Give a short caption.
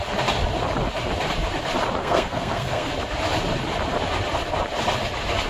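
Passenger train coach running along the track, heard from on board: a steady rumble of wheels on rails with frequent clicks and clatter from the rail joints.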